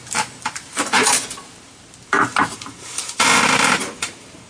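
Small tools and parts being handled on a workbench: irregular clicks and taps, with two brief scraping rustles, the louder one about three and a half seconds in.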